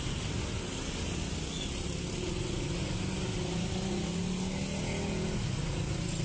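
Heavy traffic of motor scooters and motorcycles, with cars and a truck, moving past close by: a steady din of many small engines running, their pitches wavering as riders speed up.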